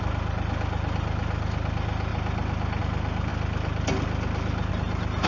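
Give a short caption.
Old 1981 tractor engine idling steadily.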